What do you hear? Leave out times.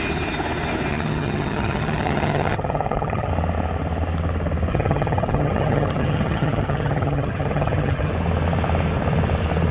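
U.S. Navy H-60 Seahawk helicopter running close by, with a steady low rotor beat under the whine of its twin turboshaft engines.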